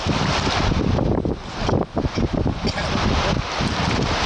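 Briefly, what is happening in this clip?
Wind buffeting the microphone.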